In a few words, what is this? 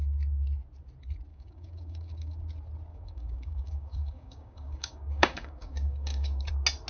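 snips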